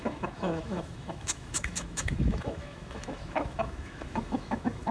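Aseel roosters clucking: short low calls repeated in loose bursts, with a few sharp clicks about one and a half seconds in.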